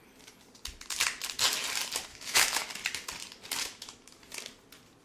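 Foil wrapper of a Fleer Showcase hockey card pack being torn open and crinkled: irregular crackling rustles that start about a second in, are loudest midway and trail off near the end.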